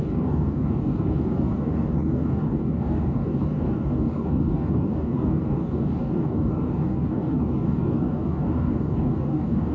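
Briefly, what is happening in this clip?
Steady cabin noise of a Boeing 737 airliner in flight: the even drone of its jet engines and the rushing air, heard from inside the cabin.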